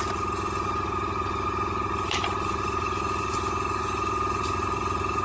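Steady hum of a small electric motor running, with one sharp click about two seconds in.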